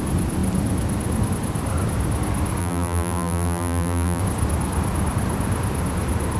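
Steady background hiss with a high-pitched, evenly pulsing whine over it; no thunderclap or other distinct event.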